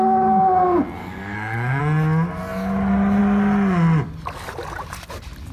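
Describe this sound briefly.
Water buffalo lowing.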